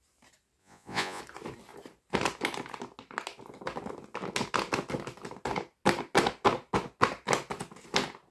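Clear plastic packaging crinkling as hands press and shift a bag full of small plastic toy kitchen pieces. The crinkles are irregular and begin about a second in.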